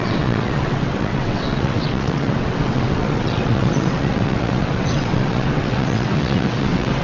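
Open-country ambience: steady background noise with a few short, faint, high bird chirps scattered through it.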